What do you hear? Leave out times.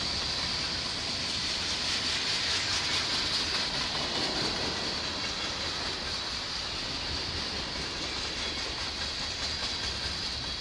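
Freight train of covered hopper cars rolling past, the wheels clacking over the rail joints under a steady high hiss.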